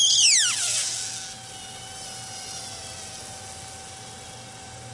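A Sprague Atom 20 µF 450 V electrolytic capacitor bursting: a sudden loud blast as its aluminium end blows out, with a shrill whistle falling steeply in pitch over about a second and a strong hiss as gas jets out. The hiss dies down within a couple of seconds to a faint steady hiss as it goes on smoking.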